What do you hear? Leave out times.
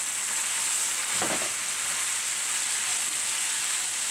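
Diced beetroot sizzling in oil in a frying pan while a wooden spatula stirs it: a steady hiss with a few faint scrapes.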